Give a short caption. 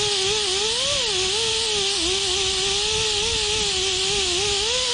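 A power tool spinning a stripping disc against painted sheet steel, taking the paint off down to bare metal. The motor whine is steady but wavers and dips in pitch as the disc is pressed on, over a harsh hiss of abrasion.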